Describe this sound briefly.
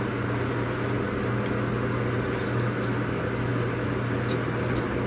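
Steady low mechanical hum, with a few faint clicks as the plastic check valve and pump housing are handled.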